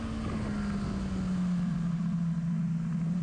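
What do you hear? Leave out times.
Motorcycle engine and exhaust at speed on a race track, recorded beside the silencer.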